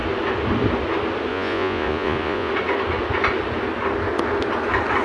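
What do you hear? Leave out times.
A steady background hum and hiss with faint, scattered ticks.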